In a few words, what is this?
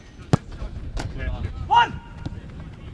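football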